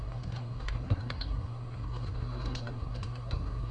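Computer keyboard keystrokes: faint, irregular clicks as a few characters are typed, over a low steady hum.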